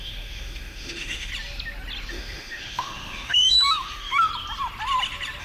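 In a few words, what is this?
birds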